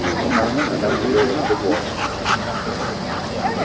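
A dog whining and yipping in a quick string of short, high cries, several a second, as it works at heel.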